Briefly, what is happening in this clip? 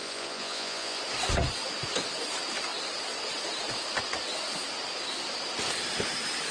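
Scattered light clicks and knocks.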